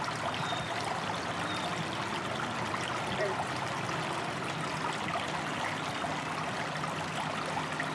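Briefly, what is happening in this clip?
Shallow creek water trickling and babbling over rocks, a steady even rush with no pauses.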